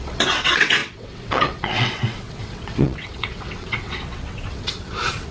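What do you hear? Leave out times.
Cutlery clinking and scraping against dishes and food containers during a meal: a handful of short clatters.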